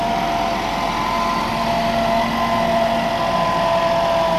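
Fendt 516 tractor with a mounted fertiliser spreader working across the field, running steadily with a whine held on a few even pitches that sag slightly over the seconds.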